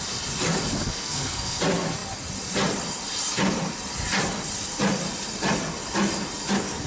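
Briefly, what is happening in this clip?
GWR 4575 class 2-6-2 prairie tank steam locomotive starting its train: a steady hiss of steam from its open cylinder drain cocks.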